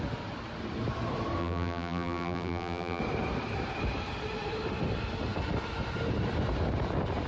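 Hankyu 1300 series electric commuter train pulling out of a station and picking up speed: a steady rolling rumble with motor whine rising in pitch, and wheels clacking over rail joints, loudest near the end.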